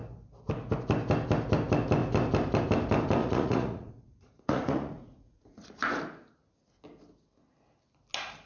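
A rod tamping damp rocket-motor fuel down into a narrow white pipe: a quick, even run of light taps, about seven a second for some three seconds. Then a few separate knocks and a scrape as a metal spoon works in a plastic bowl.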